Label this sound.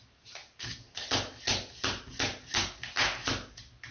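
playing cards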